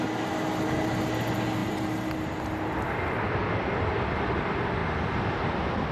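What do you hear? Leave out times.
Twin turbofan engines of an Airbus A330-300 airliner running as it taxis.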